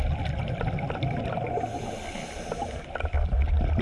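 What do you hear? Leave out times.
Scuba diver breathing through a Cressi regulator, heard underwater.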